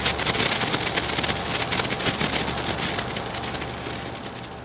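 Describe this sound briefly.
Senkō hanabi (Japanese sparkler) crackling and fizzing as its glowing bead throws branching sparks.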